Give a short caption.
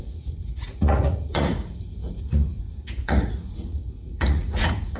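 Steel rear coil spring of a Jeep Gladiator being worked by hand into its rubber isolator and spring seat, scraping and knocking in short irregular bursts.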